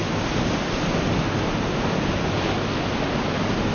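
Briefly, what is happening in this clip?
Steady wash of choppy sea waves and surf mixed with strong wind buffeting the microphone, with a faint low steady hum underneath.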